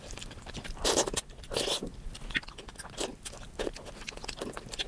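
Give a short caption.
Close-miked eating of spicy mutton curry: chewing, biting and wet mouth sounds, with irregular sharp clicks and crunches.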